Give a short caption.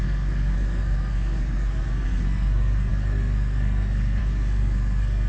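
A 2006 Mercedes-Benz SLK280's 3.0-litre V6 idles steadily at about 1,000 rpm, the raised idle of an engine soon after a cold start, heard from inside the cabin. A faint high whine sits over the idle and slowly drops in pitch.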